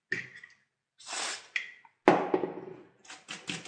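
A brief hiss, then a sharp knock a little after two seconds in. From about three seconds in, a small stiff brush scrubs the plastic steering gearbox of an RC car in quick scratchy strokes, about six a second.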